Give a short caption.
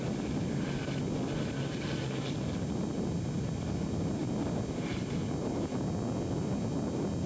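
Tracked armoured vehicle driving, its engine and tracks making a steady heavy rumble heard from on board, with wind on the microphone.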